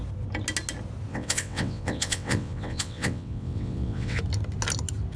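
Irregular sharp metallic clicks and clinks of hand tools and bolts against a VW Beetle's clutch pressure plate and transmission parts, several close together in the first half and a couple more about four and a half seconds in.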